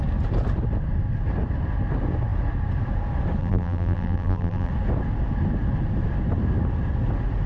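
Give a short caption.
Wind rushing over the microphone together with road-bike tyres rolling on asphalt on a fast descent at about 40 km/h, a steady loud rush.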